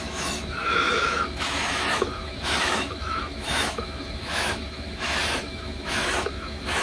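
Short, faint puffs of breath blown through a plastic drinking straw onto wet acrylic paint, about one to two puffs a second, a few with a brief whistling tone.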